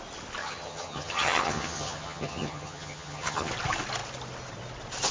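Elephants wading through water, with irregular splashing and sloshing as a calf struggles across.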